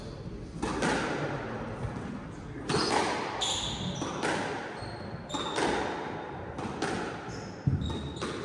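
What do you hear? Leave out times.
Squash rally.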